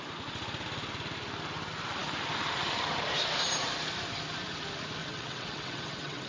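Steady outdoor background noise with an engine-like hum, swelling briefly about three seconds in.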